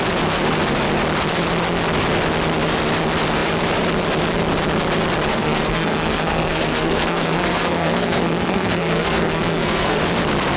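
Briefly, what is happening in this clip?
Multicopter motors and propellers running steadily in flight over a constant hiss, their pitch drifting up and down as the throttle changes.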